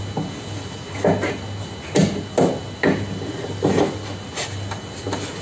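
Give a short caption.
Hands working inside a stripped Peugeot 407 front door, knocking and clicking the plastic and metal parts of the window regulator rail and glass.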